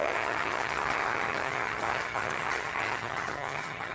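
Audience applauding, many people clapping their hands, gradually dying down toward the end.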